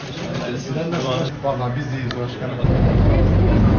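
Indistinct voices of people talking during greetings. Nearly three seconds in, the sound cuts abruptly to a louder, steady low rumble of outdoor street noise.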